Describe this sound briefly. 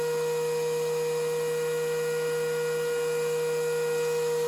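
DeWalt benchtop thickness planer running at full speed, its motor and cutter head giving a steady whine.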